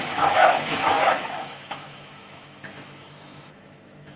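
Steel ladle stirring watery tomato curry in a steel pot, the liquid sloshing in rhythmic strokes for about a second and a half before the sound stops, followed by a couple of faint clicks.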